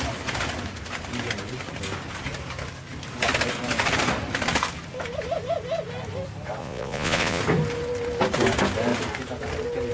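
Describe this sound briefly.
Zebra doves (perkutut) cooing in their aviary cages.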